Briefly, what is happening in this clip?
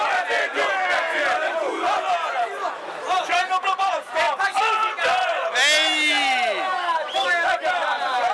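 A large crowd of protesters shouting together, many voices at once, loud and continuous, with scattered sharp cracks through the din.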